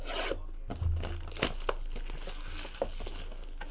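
Crinkling and tearing of packaging as a sealed trading-card box is opened by hand: an irregular run of sharp crackles and rustles, loudest about a second in.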